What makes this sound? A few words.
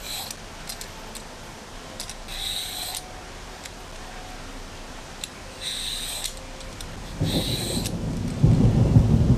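vegetable peeler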